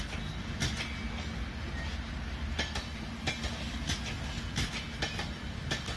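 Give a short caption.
Indian Railways passenger coaches rolling slowly past, their wheels clicking and clacking irregularly over the rail joints.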